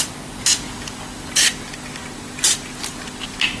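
Fine-mist pump spray bottle of homemade acrylic spray paint misting onto a paper sketchbook page: four short sprays at uneven intervals. A couple of small clicks come near the end.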